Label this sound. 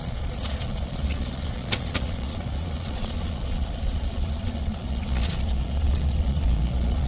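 chicken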